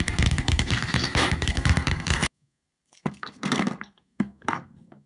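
Fingertips and nails tapping rapidly on a wooden tabletop, a dense run of quick clicks that cuts off suddenly about two seconds in. After a brief silence, a few separate soft taps follow.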